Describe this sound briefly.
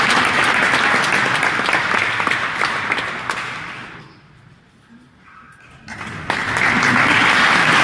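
Audience applauding.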